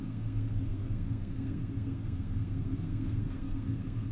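Small outboard motor idling steadily, a loud low hum with no change in speed.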